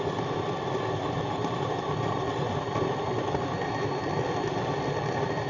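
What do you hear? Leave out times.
Capresso Infinity Plus conical steel burr coffee grinder running steadily, grinding whole beans at a medium setting into its catch bin. A steady motor whir with grinding noise underneath, muffled a little by its stainless-steel casing.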